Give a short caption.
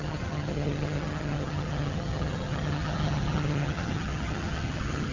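Street traffic ambience.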